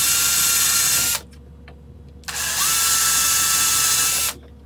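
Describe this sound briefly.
Cordless drill-driver run in six short bursts at a steel hinge being reattached to a wooden chest lid.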